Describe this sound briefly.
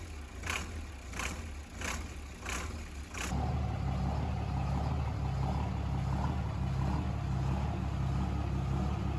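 24-valve 5.9 L Cummins diesel engine being cranked on its starter in two goes.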